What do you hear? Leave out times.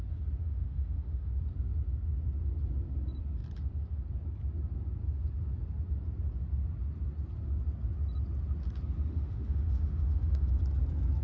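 GE B40-8 diesel locomotives running close by.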